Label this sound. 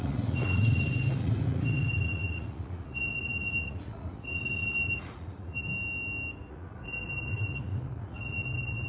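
electrofusion machine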